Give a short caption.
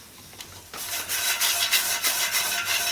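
Popped popcorn rustling and scraping against the inside of a stainless steel pot as the pot is shaken.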